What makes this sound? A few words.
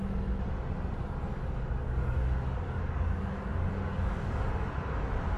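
background noise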